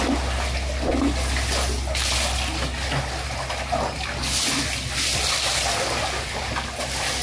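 Water splashing and sloshing in a shallow concrete tank as a bathing elephant stirs and sprays it, coming in hissing spells a few seconds apart over a steady low hum.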